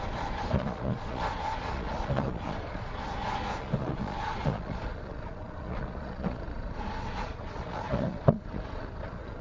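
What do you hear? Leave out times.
Honda four-stroke outboard motor running steadily.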